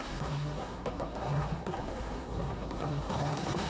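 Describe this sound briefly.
Ninebot One S2 electric unicycle rocking back and forth in short forward-and-backward moves. Its hub motor whirs in uneven surges, with scattered clicks as it changes direction.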